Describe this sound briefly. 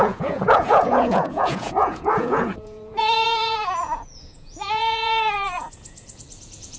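A run of animal calls one after another.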